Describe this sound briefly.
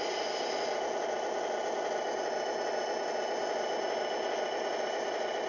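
Radio-controlled Wedico Cat 966 scale wheel loader working, a steady mechanical whir with no break.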